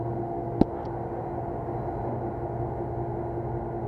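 Steady mechanical hum with a sharp single click a little under a second in.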